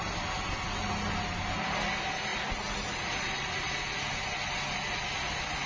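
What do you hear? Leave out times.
Vertical band sawmill running steadily, its band blade sawing red meranti timber on the carriage: an even, unbroken machine whine and cutting noise.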